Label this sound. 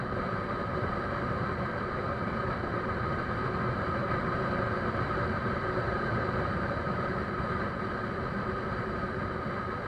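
engine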